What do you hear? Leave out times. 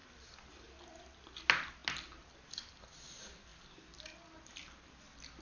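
Close-miked eating sounds: soft, wet clicks and squishes of fingers pulling apart fried chicken and dipping it in sambal, and of closed-mouth chewing.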